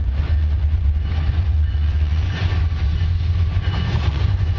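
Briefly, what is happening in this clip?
Approaching CN freight train's diesel locomotives: a steady low engine rumble that grows slightly louder as they come closer.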